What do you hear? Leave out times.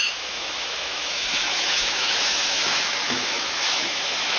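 Shredded collard greens sizzling in a metal pot while a wooden spatula stirs them.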